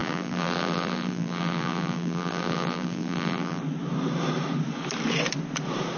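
A person breathing hard, one breath after another at a steady pace close to the microphone. About five seconds in come three sharp clicks in quick succession.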